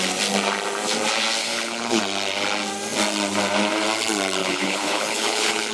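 Devil 420 electric RC helicopter in 3D aerobatic flight: main rotor and motor making a loud buzzing whine. The pitch dips and swoops back up several times as the blades load up through the manoeuvres.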